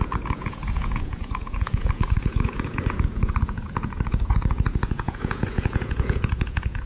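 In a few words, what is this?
keyboard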